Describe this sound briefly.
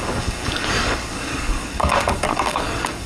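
Metal pliers clinking and scraping against a small soldered sheet-metal tank as it is gripped to squeeze its flared ends.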